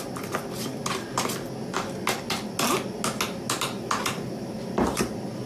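Gas stove burner hissing steadily under a stainless steel stovetop toaster, with a dozen or so irregular light clicks and ticks and one louder thump about four and a half seconds in.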